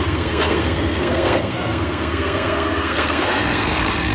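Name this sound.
motorcycle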